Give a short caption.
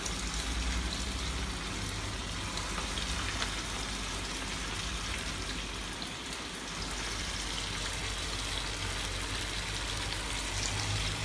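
Cabbage balls deep-frying in hot oil in a frying pan over a low gas flame: a steady, even sizzle.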